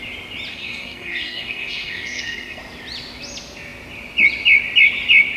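Birds chirping and singing: many short, overlapping rising-and-falling calls, with one bird giving a louder run of about seven sharp notes about four seconds in.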